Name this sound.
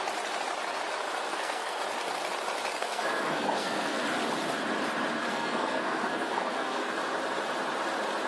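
crusher machine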